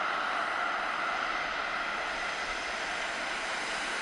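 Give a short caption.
Model jet turbine of a radio-controlled Fouga Magister running as the jet taxis, a steady rushing whine with a thin high tone on top.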